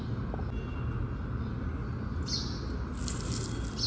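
Cumin seeds poured into a stainless steel mixer-grinder jar, pattering and rattling against the steel in short bursts in the second half. A steady, faint low hum runs underneath.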